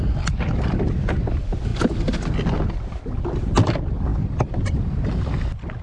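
Wind buffeting the microphone as a steady low rumble, with scattered sharp knocks and clicks of handling on the watercraft, the loudest about three and a half seconds in.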